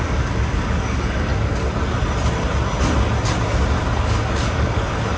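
Steady low rumble with faint, irregular light ticks over it.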